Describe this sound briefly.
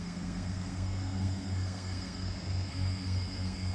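Grand Central Class 180 diesel multiple unit passing close by, its underfloor diesel engines running with a steady low drone and a thin high whine over it that rises slightly.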